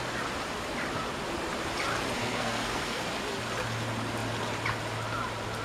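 Steady outdoor background noise: an even hiss with a low hum underneath, and a few faint short chirps.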